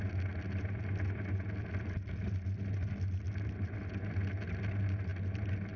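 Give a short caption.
Steady low drone of a small race vehicle heard from on board as it drives the course, a constant hum with little change in pitch and road and rattle noise over it.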